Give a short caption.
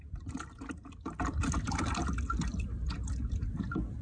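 Wet squelching, dripping and splashing of chum being handled and tossed by hand, with small pieces dropping into the water.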